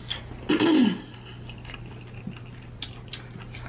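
A woman's short voiced outburst about half a second in, falling in pitch, followed by faint clicks and small mouth noises as she eats; a low steady hum runs underneath.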